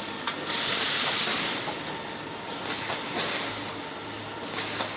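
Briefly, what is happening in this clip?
Automatic kitchen-roll film packing machine running.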